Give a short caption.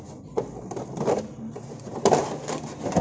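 Hard plastic back cover of an LCD TV being handled and lifted off.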